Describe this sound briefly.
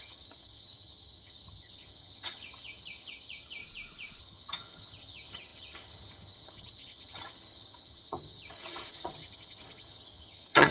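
Birds chirping over intermittent rustling and crunching. After a short break a steady high drone sets in with more chirps.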